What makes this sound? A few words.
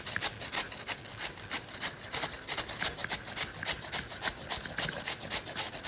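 food preparation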